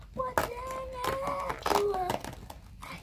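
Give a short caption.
Cardboard door of a toy advent-style box being punched in and torn open by hand: a scattered series of sharp rips and crinkles, with packaging crinkling as the flap comes free.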